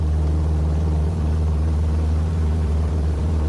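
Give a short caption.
Aircraft engine idling on standby: a steady low drone, with fainter held tones above it that come and go.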